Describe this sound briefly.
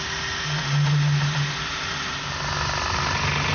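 Cordless DeWalt drill spinning a flap-wheel sander on an extension bar inside a boat's stern tube, cleaning out and slightly reaming the tube so the bearing will fit. It runs in a few short bursts.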